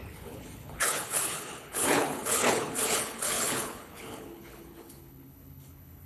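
A series of about eight short, sharp metal tool strokes, roughly three a second, as hand tools work at the bottom of a steel security door's frame during installation. The strokes stop about three and a half seconds in, leaving a low steady hum.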